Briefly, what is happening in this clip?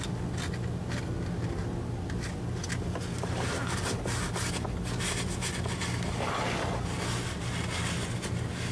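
Cloth rag rubbing and scraping in short, irregular strokes along the pan mating surface of a Jeep's 44RE automatic transmission case, wiping it clean for the pan gasket, over a steady low hum.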